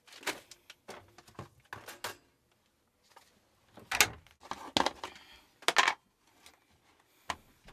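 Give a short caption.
Scattered clicks, knocks and thunks of things being handled and small doors or lids moved while leftover pizza is got out inside a truck camper.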